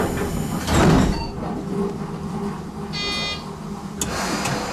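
Sliding doors of a Tobu 10030-series commuter train closing with two heavy thuds, then a brief buzzer tone and a sharp click as the train readies to depart.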